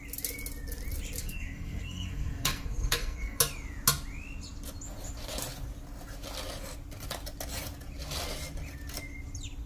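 Foil lining of a tea box crinkling and rustling as a hand digs into the loose pearl green tea, with scattered sharp clicks and taps. The two loudest clicks come around the middle.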